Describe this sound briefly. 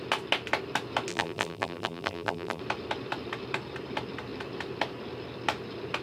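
Hands clapping.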